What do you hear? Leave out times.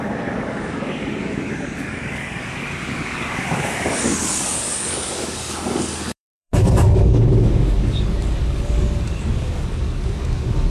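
Road noise from a wet road, with the tyre hiss of a passing vehicle swelling and fading.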